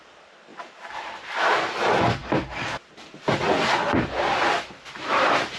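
Rough-sawn wooden boards sliding and scraping against each other and the sawhorses as they are shifted, in three long scraping passes with a few sharp wood-on-wood knocks.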